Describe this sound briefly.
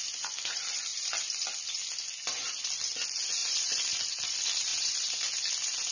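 Chopped onion and garlic sizzling in hot oil in a wok, stirred with a spatula.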